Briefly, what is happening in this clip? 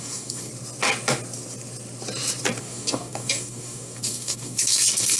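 A few sharp clicks of trading cards being handled.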